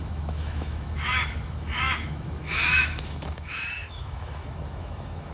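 A crow cawing four times, about a second apart, starting about a second in, each call short and harsh, the third the loudest. A steady low rumble runs underneath.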